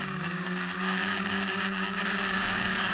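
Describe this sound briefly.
Brushless motors and propellers of an SK450 quadcopter in flight, heard from a camera mounted on the frame: a loud, steady drone with a whine above it.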